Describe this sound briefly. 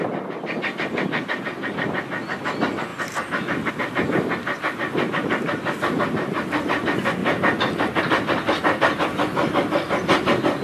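Corris Railway No. 7, a narrow-gauge 0-4-2 tank steam locomotive, approaching under steam with a rapid, steady chuff of exhaust beats that grows steadily louder as it draws near.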